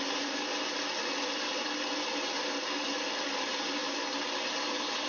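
Thermomix food processor running steadily at medium speed, its blades whirring through a cucumber purée while oil is drizzled in to emulsify it, a steady hum with a few fixed tones.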